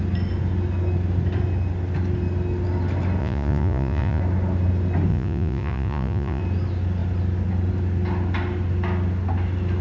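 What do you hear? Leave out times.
Moored ferry's diesel machinery running with a steady low hum, several even tones stacked over one another.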